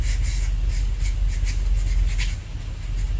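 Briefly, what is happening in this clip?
Flat watercolour brush stroking across damp watercolour sketchbook paper, blending a blue wash: faint, irregular scratchy brushstrokes over a steady low hum.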